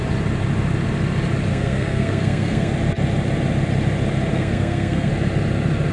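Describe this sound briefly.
Audi R8's 5.2-litre V10 started, heard from inside the cabin.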